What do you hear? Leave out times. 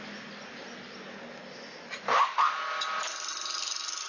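Wood lathe spinning a wooden blank while a gouge rough-turns it: a steady, loud, high-pitched scraping hiss of the cut over the lathe's running hum.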